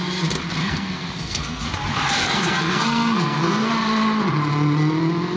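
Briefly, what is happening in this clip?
Peugeot 307 WRC rally car's turbocharged four-cylinder engine revving hard through the corners.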